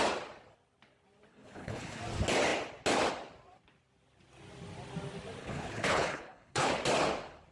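Pistol shots, about six at irregular spacing, some coming in quick pairs, each followed by a ringing echo off the walls of an indoor range.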